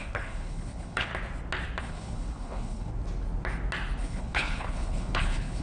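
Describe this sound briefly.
Chalk writing on a blackboard.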